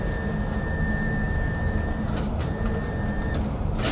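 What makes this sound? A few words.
paint sprayer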